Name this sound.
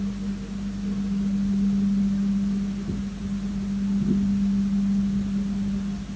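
train carriage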